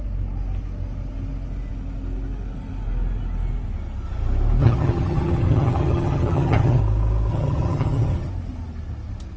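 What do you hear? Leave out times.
Diesel engines of a JCB 3DX backhoe loader and farm tractors running, rising to higher revs for two long stretches as the loader lifts and dumps soil into a tractor trolley.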